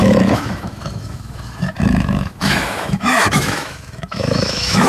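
Leopard giving a run of short, low growling roars, several calls in a few seconds with brief pauses between them.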